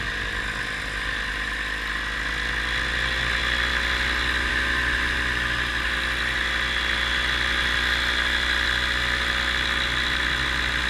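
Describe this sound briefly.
Paramotor engine and propeller running steadily in flight.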